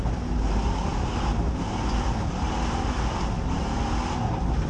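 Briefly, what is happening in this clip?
Dirt-oval stock car's engine heard from inside its cockpit, running loud at speed with the engine note rising and falling a little as the throttle changes.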